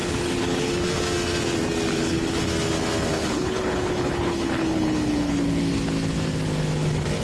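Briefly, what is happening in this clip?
Aprilia Tuono V4's V4 engine heard onboard at speed, its pitch rising under hard acceleration, stepping down suddenly at upshifts and falling away on the brakes into corners, several times over. A steady rush of wind runs under it.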